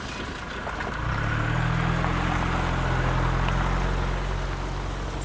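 Minibus engine pulling away: a steady low engine hum that swells about a second in and fades toward the end as the vehicle drives off.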